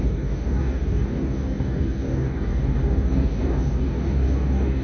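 Metrorail train running at speed, heard from inside the car: a steady low rumble of the wheels on the track and the car's running gear.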